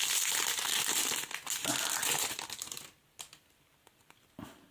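Foil wrapper of a Donruss Optic trading card pack crinkling and tearing as it is peeled open by hand; the crinkling stops about three seconds in. A few faint clicks follow as the cards are handled.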